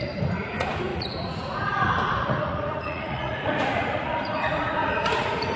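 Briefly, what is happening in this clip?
Badminton being played in a large indoor hall.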